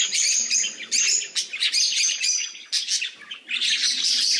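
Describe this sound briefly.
A group of budgerigars chirping and chattering in short, high-pitched bouts, one after another with brief pauses.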